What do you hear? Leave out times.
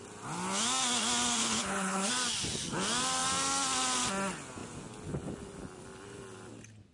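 Pole chainsaw running and cutting into a branch.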